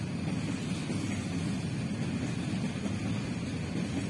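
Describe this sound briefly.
Long container freight train of flat wagons rolling past, a steady rumble of wheels on the rails.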